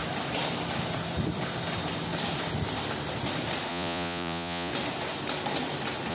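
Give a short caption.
Holztek HT-R3 three-head CNC nesting router cutting a wood panel, its spindles and dust extraction running with a loud, steady noise.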